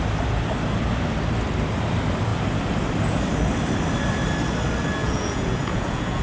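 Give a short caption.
A tram running on its rails.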